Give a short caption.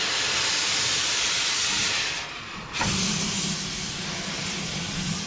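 Steam locomotive hissing as it vents steam, a loud steady hiss.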